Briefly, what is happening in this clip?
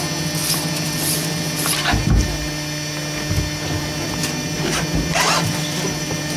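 A steady low hum, with a few brief swishes and knocks breaking in now and then.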